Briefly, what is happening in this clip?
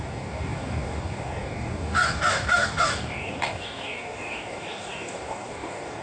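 Crows cawing, first in runs of three or four short caws.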